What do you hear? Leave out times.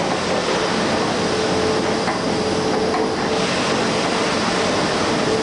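Sawmill saw-line machinery running: large electric motors, conveyors and cutting heads making steady mechanical noise.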